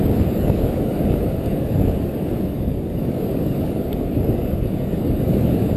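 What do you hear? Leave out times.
Wind rushing over an action camera's microphone during a downhill ski run, mixed with the skis sliding over snow: a steady low rush that swells and eases a little with speed.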